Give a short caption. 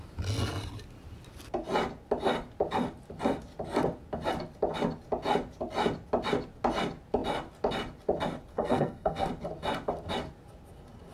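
Hand carving knives shaving green walnut: a hook knife scooping the ladle's bowl and a straight carving knife paring the handle.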